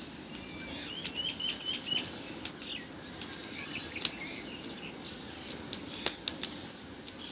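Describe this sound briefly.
Wood fire crackling in a mud stove, with sharp pops scattered over a steady low rumble.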